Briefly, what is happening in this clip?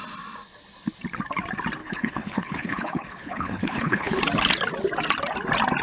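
Scuba regulator exhaust bubbles gurgling and rushing as a diver breathes out underwater, in long runs broken by two brief pauses for breathing in.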